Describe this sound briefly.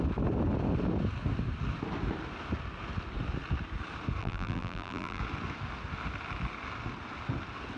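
Distant aerial fireworks going off across a city.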